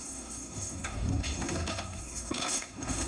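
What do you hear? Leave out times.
Kitchen utensils knocking and clinking.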